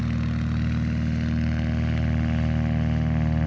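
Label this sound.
airplane engine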